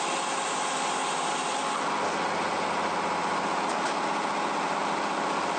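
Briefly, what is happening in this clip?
Frick 00 circular sawmill running off its stationary power unit.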